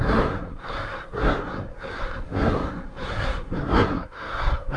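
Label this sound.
breathing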